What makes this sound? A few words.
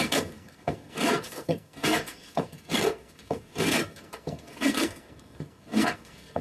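gouge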